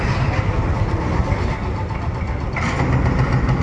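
Hydraulic excavator's diesel engine running steadily while it demolishes a building, with a brief louder rush of noise about three seconds in.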